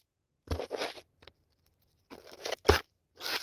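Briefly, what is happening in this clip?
Crunching and rustling handling noises right at the phone's microphone, in a string of short bursts with gaps between.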